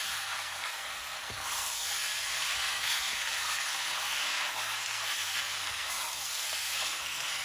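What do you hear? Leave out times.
Minced mutton frying in oil with onion and garlic-ginger, a steady sizzle, while a wooden spatula stirs and turns it in the pan.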